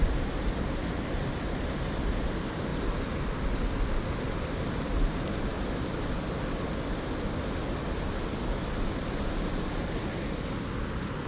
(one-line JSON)
{"title": "Wanli Dist., New Taipei City - Drainage channel", "date": "2012-06-25 17:53:00", "description": "Drainage channels of the nuclear power plant, Sony PCM D50 + Soundman OKM II", "latitude": "25.21", "longitude": "121.66", "altitude": "20", "timezone": "Asia/Taipei"}